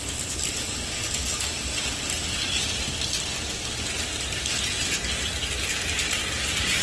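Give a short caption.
N scale model train running on the track.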